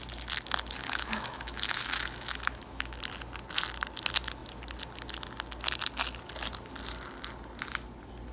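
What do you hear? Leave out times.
A baby's fabric-and-plastic butterfly toy crinkling and crackling in irregular spells as the baby squeezes and chews it, with quieter stretches between.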